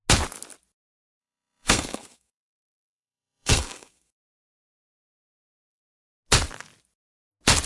Sound effects > Animals
small raptor or creature like footstep sounds 06012025
custom sounds of raptor footsteps. can be used for small creatures, zombies or aliens.